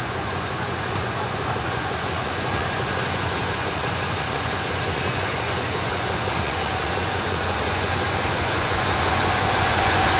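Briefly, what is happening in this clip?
Diesel engine of a General Electric GEK-class diesel-electric locomotive idling steadily.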